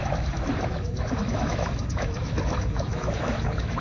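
Footsteps squelching and splashing through shallow water and wet grass over a steady low rumble of wind on the microphone. A rapid high ticking, about eight a second, runs through most of it and stops near the end.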